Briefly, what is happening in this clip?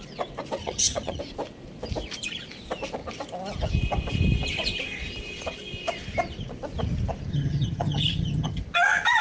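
Rooster giving short clucks now and then.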